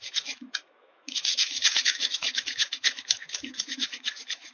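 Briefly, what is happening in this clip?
A folded piece of abrasive paper rubbed quickly back and forth along the blade of a small pair of scissors to sharpen it. The rapid rasping strokes come in three bouts with short pauses between them.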